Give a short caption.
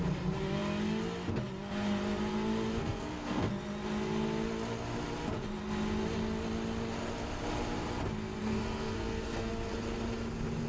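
Caterham 420R's 2.0-litre Ford Duratec four-cylinder engine at full race power heard from the cockpit.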